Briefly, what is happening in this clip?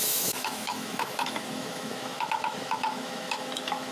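Wooden chair parts knocking and clicking as joints are fitted together, over a steady workshop machine hum.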